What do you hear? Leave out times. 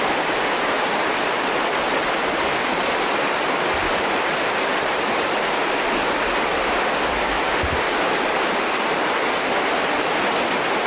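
River water rushing steadily over a trout stream's bed, an even hiss of flowing water.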